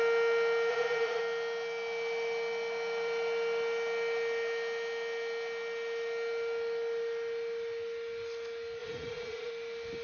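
Bravo 12-volt electric inflation pump, run off a car battery, running with a steady whine as it inflates a PVC inflatable boat. A couple of soft knocks come near the end.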